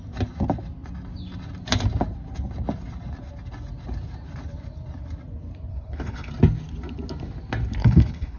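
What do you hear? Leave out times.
Hand tools and fingers working on an old amplifier's metal chassis: scattered small clicks and scrapes, with a few sharper knocks.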